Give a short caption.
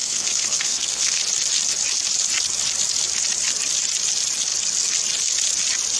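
Steady rain: an even high hiss with a fine, dense patter of drops.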